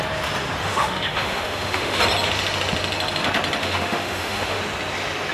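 Outdoor street background: a steady low hum under a faint even hiss, with a few light ticks.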